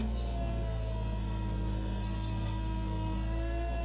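Caterpillar mini excavator running steadily while digging a trench, a constant low engine hum with a whine above it that shifts slightly in pitch as the machine works.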